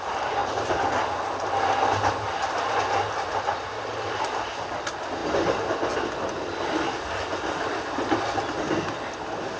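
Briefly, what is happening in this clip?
Steady running noise of a JR East E233/E231-series suburban electric train moving along the line, with occasional short clacks of the wheels over rail joints.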